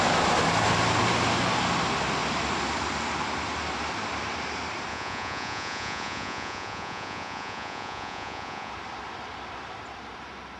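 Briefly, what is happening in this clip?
AKN diesel railcar passing close by.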